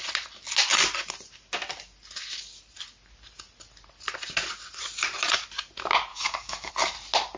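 Sheet-mask sachet crinkling in the hands and being torn open: a series of short crackly rips and rustles, loudest about half a second in, with a cluster more in the last few seconds.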